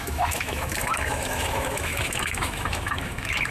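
Muscovy ducklings giving short peeps every second or so, over soft wet pecking and dabbling at the feed bowl.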